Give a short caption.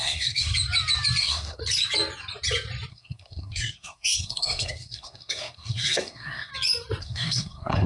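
Birds chirping busily with many quick, high calls and a few falling notes.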